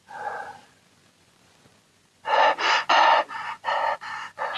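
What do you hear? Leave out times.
A person gasping for breath: one faint breath.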